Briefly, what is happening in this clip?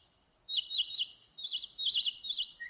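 A series of bird-like calls. First come clear whistled notes, some falling in pitch and some held in short groups of three.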